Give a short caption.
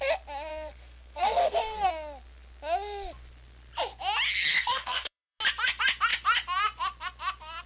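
Hearty laughter in repeated bursts.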